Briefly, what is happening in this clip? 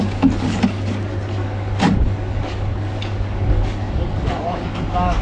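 Electric bucket hoist on a building site running with a steady low hum as it lifts a bucket of concrete, with scattered knocks and clanks.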